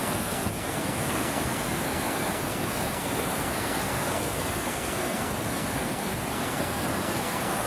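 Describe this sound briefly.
Lake Superior waves breaking and washing over a low shoreline rock, a steady surf wash with wind blowing on the microphone.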